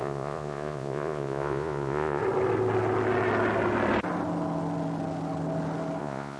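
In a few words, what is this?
aircraft engine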